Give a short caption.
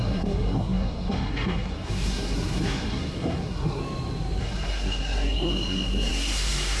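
RATP MF77 metro train pulling into the station: a rumble that grows louder as it approaches, with wheels clacking over rail joints as it passes.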